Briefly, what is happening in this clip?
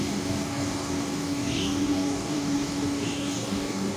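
Drum coffee roaster running: a steady machine whirr with a low, even hum.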